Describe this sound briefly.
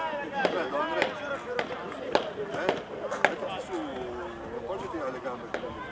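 Several voices talking and calling at once, overlapping and indistinct, with a few sharp clicks scattered among them.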